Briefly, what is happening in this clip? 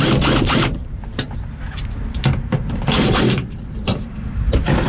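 Cordless power driver backing out the screws of a car's fuel pump access cover in several short runs, the motor whirring and the screws rattling in the sheet-metal floor pan.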